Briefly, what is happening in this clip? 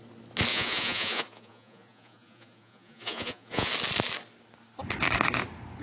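Welder crackling as holes are welded shut.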